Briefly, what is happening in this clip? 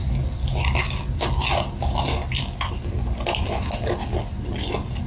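Close-miked eating: a person biting and chewing crisp fried food, with many sharp crunching crackles throughout.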